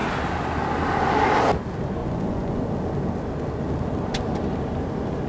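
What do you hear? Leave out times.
Road and engine noise heard from inside a moving car.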